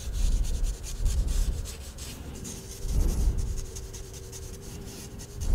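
Wet paintbrush brushing over watercolor-pencil colour on paper: a faint, soft rubbing in a few separate strokes.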